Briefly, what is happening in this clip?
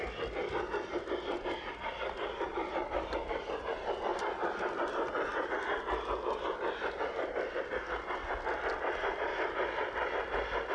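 Digitally controlled, track-powered model South African Garratt steam locomotive running, its sound decoder giving a steady, regular steam chuff over the noise of the wheels on the rails.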